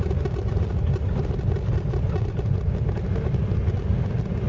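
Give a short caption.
Steady low engine and tyre rumble heard from inside the cabin of a vehicle driving on an unpaved gravel road.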